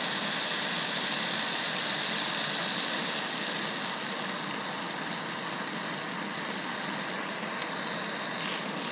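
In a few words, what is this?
gas torch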